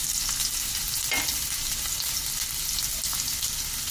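Sliced onions sizzling in hot oil in a non-stick pan: a steady frying hiss with scattered small crackles and one sharper pop about a second in.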